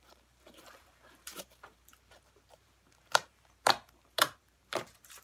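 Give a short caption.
Foam bead slime being squished and worked, giving a string of short, sharp clicking pops.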